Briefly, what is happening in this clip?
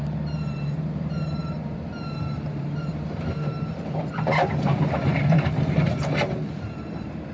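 Bobcat T650 compact track loader's diesel engine running steadily as it works on gravel.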